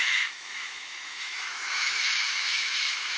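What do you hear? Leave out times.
Compressed-air blow gun blasting a steady, loud hiss of air, broken by a few brief drops where the trigger eases off. It is blowing dry a freshly washed metal plate wet with phosphate solution.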